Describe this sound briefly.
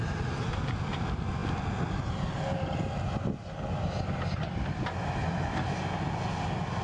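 Caterpillar 329E hydraulic excavator's diesel engine running steadily under load while it digs wet mud, with a few sharp knocks along the way.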